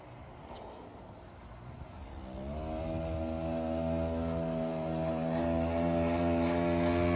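Small engine of a mini bike over twenty years old, running while the bike is ridden, which the owner says is not running great. The engine note is fainter at first, rises a little about two and a half seconds in, then holds steady and grows louder as the bike comes close.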